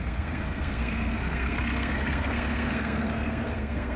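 A steady low engine rumble, with a humming tone that comes in about half a second in and fades near the end.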